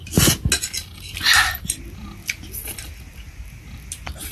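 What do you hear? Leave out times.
A person eating instant noodles: slurping strands in short bursts and chewing, with a fork and spoon clicking and scraping against a ceramic bowl.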